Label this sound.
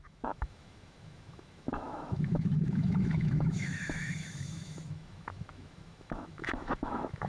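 scuba regulator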